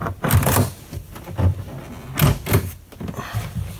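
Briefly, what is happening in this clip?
Metal draw latches on the joint between a sectional plastic kayak's hull sections being worked open by hand, giving a string of sharp clicks and clacks.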